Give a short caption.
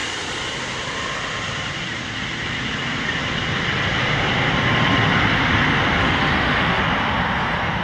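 Boeing 737 jet engines on short final passing low overhead: a whine falling in pitch over a steady roar.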